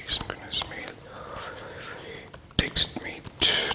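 Soft, near-whispered muttering from a man, with a few laptop keyboard clicks as a terminal command is typed.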